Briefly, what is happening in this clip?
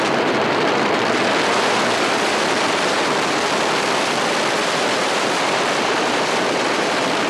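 Ariane 5 rocket climbing away at liftoff.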